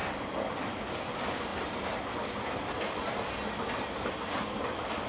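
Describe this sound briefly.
Metro escalator running: a steady mechanical rumble and clatter from the moving steps and drive, with a constant low hum.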